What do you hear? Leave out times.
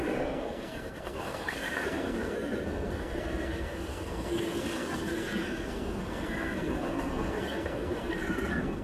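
Freight cars of a fast Norfolk Southern train rolling past close by, wheels clattering in a steady repeating rhythm.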